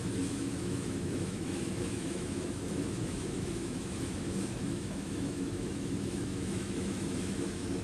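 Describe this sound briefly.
Covered hopper cars of a sand train rolling past: a steady rumble of steel wheels on rail.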